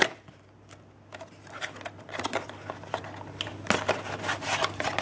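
Cardboard retail CPU box being handled and opened: the brown cardboard inner box scraping as it slides out of the printed paperboard sleeve, with a burst of scraping at the start and scattered light taps and rubs.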